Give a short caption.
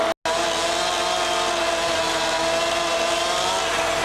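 Fire apparatus engines running with a steady drone and a constant high tone, cut by a few brief dropouts.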